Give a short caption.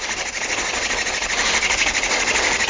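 Wooden hand-drill spindle twirled back and forth in the notch of a wooden fireboard, a steady rapid grinding rub that slowly grows louder. This is the early heating-up stage of a friction fire, before the dust has built up.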